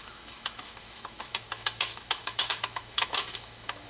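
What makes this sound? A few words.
ratchet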